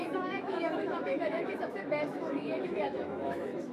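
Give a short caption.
Softer, more distant speech with the chatter of other voices in a room, quieter than the close-miked voice on either side. It fits a question being put from off the microphone during an interview.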